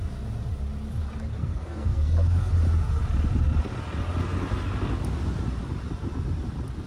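Car driving over a rough dirt track: a low rumble of engine and tyres that swells about one and a half seconds in, with wind buffeting the microphone. A sharp click near the end.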